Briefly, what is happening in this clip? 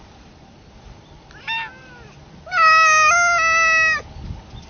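Stray cats meowing.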